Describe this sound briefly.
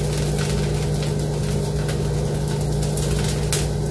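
Dosa batter cooking quietly on a hot pan, with faint scattered crackles over a steady low hum.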